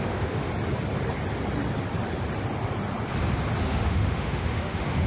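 Swollen river in flood rushing under a footbridge: a steady, loud wash of water noise that dips briefly just before the end.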